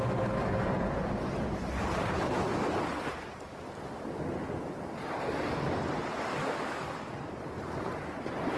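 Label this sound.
sea waves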